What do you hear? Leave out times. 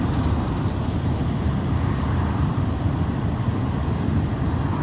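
Steady low rumble of a city bus's engine and road noise from inside the moving bus, with the sound of surrounding traffic.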